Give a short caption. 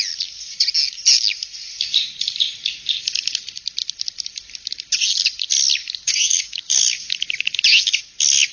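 Swiftlet call track used to lure swiftlets into nest houses: many swiftlets twittering in a dense, unbroken chatter of high chirps.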